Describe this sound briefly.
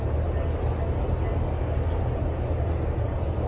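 Open-air trackside ambience: a steady low rumble.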